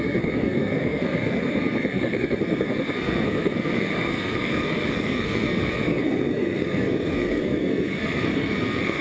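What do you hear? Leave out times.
Engine of a model Rafale jet in flight, recorded from a camera on its fuselage: a steady high-pitched whine over a loud rush of air, holding level through a roll to inverted flight.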